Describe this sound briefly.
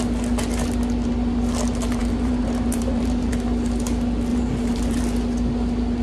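A steady hum with one low, even tone, typical of a running kitchen appliance or air-conditioning unit. Over it come faint, scattered rustles and clicks of a plastic zip-top bag being handled.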